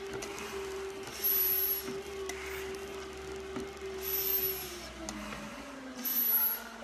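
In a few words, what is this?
stair climber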